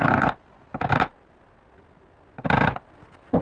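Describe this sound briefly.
Wood chisel paring protruding wooden bowtie keys flush with the panel surface.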